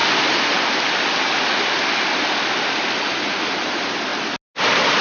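Shallow mountain stream rushing over rocks, a steady roar of water, broken by a short silent gap near the end.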